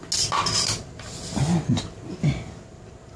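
A steel ruler put down on the drawing board, giving a quick run of sharp metallic clinks about half a second in. A few softer, short sounds follow.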